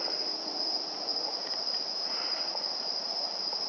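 Night insects keeping up a steady, high-pitched chorus, with a few faint ticks.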